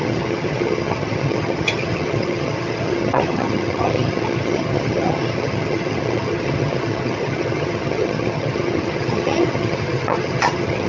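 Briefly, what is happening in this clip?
Indian lettuce sizzling steadily in a nonstick frying pan as it is stir-fried, over a low steady hum. Chopsticks knock against the pan a handful of times.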